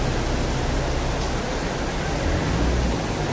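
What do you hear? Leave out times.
Monsoon floodwater rushing down a street as a torrent, making a steady, unbroken wash of noise.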